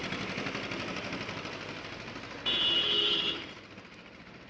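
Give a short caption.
Tractor engine chugging with a fast, even pulse as it drives past and fades away.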